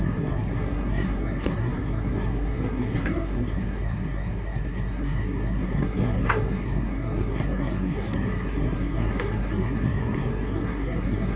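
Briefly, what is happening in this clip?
Running noise of a passenger train heard from inside the carriage while it moves along the track: a steady rumble with a constant low hum and a few sharp clicks scattered through it.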